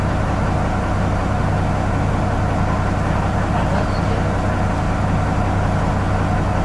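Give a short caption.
Diesel engine of a Mitsubishi Fuso Aero Midi MK27 city bus, heard from inside the cabin, running at a steady, unchanging note, with a few faint clicks from the cabin.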